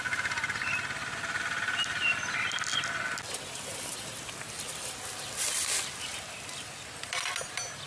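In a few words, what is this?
handling noise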